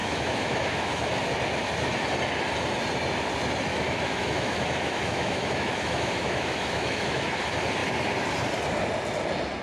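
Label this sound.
passenger train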